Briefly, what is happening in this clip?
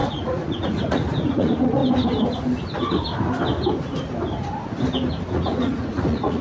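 Chickens clucking in a farmyard, with quick high bird chirps repeating throughout.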